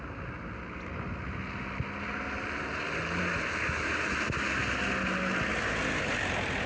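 A 4WD ute towing a caravan drives through a muddy puddle on a wet dirt track: water splashes and the engine runs, growing louder as the rig nears. Two sharp knocks sound, one about one and a half seconds in and a louder one past the middle.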